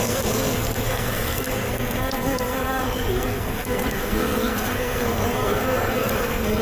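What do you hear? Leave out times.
Flying insects buzzing close by, their wavering drone rising and falling in pitch throughout.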